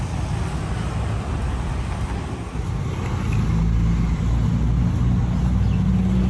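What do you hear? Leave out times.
Low rumble of street traffic.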